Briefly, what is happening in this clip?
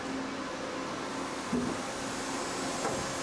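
1984 Niigata HN50A CNC horizontal machining center running under power. A steady machine hum carries on throughout, with scattered light clicks.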